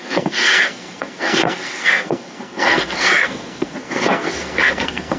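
Kitchen knife slicing dried, sweetened ginger on a wooden cutting board: a run of short cuts, about two a second, with light taps of the blade on the board.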